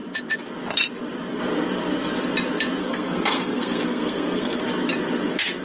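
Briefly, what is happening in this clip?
Hand hammer striking a glowing, forge-hot Damascus steel billet on an anvil.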